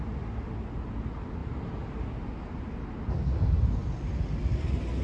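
Outdoor street ambience with a steady rumble of road traffic. About three seconds in it cuts to louder, gusty wind buffeting the microphone.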